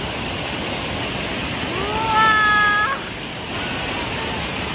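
Steady rushing roar of Niagara's Bridal Veil Falls crashing close by, with water pouring across the wooden deck. About one and a half seconds in, a high, drawn-out voice cry rises and holds for about a second.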